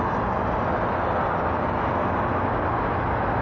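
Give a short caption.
City street traffic noise.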